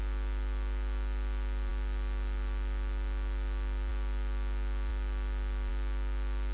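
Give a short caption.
Steady low electrical hum with a faint layer of steady higher tones and hiss, unchanging throughout: mains hum picked up by the recording's audio input.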